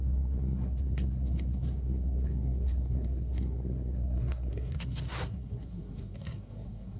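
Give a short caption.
Chipmunk cracking and chewing sunflower seeds from a metal bowl: a string of small sharp crunches and clicks.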